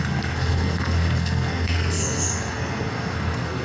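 A spoon stirring wet lemon curry in a glass bowl over a steady low hum. The spoon clicks against the glass about one and two seconds in, and a short high squeak follows just after the second click.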